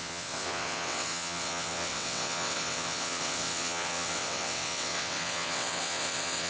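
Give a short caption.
Megmeet PM400F automatic MIG welder's arc burning along a seam, giving a steady hissing, crackling noise, with faint steady tones underneath.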